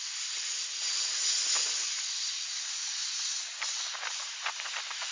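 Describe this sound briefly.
Double-stack container train rolling past, its steel wheels on the rails giving a loud, steady high-pitched hiss with scattered sharp clicks and clanks.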